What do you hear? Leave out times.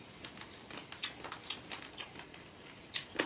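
Close-miked eating with the mouth.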